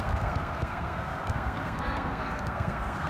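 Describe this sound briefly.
Open-field ambience: low, irregular wind buffeting on the phone microphone, with faint distant voices of players across the pitch.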